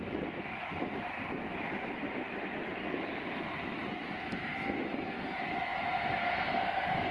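Boeing 737 Business Jet's twin turbofan engines running as the jet rolls and turns off the runway after landing. It is a steady jet whine over a rumble, growing gradually louder toward the end.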